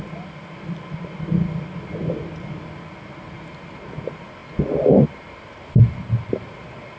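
Slowed-down court sound from a slow-motion tennis replay: faint low rumbling, then a single dull thud about six seconds in, followed by two fainter knocks.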